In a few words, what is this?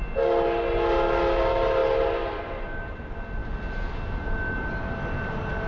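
passenger train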